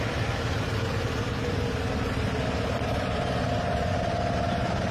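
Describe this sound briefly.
A steady low rumble throughout.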